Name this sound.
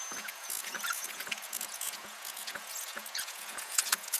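bricklaying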